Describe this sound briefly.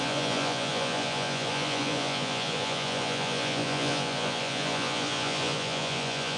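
Steady background hiss with a faint low hum, as from a running machine or room fan.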